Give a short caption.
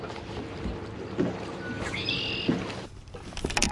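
Fishing boat sounds on the water.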